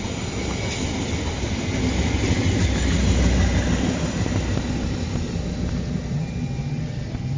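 Rear coaches of a long-distance passenger train rolling past on the rails, a steady rumble of wheels and running gear. It swells about three seconds in as the last coach goes by, then fades as the train clears.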